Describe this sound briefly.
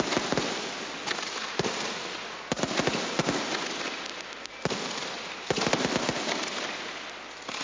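Fireworks going off.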